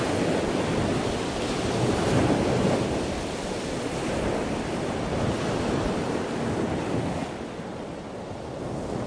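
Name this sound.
ocean waves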